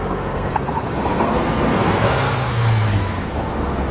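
A car driving along a street, its engine and tyre noise swelling about halfway through and then easing off.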